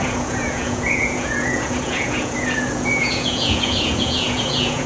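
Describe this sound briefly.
Wild birds chirping and whistling in short calls.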